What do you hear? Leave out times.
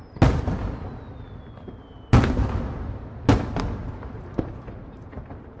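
Aerial firework shells bursting.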